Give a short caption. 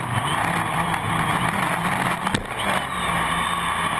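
Gaui 500X quadcopter's electric motors and propellers whirring steadily in flight, heard from on board.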